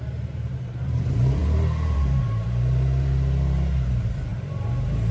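Car engine running at low revs as the car creeps forward, with the revs rising and falling a few times under light throttle. The exhaust is a modified twin exhaust.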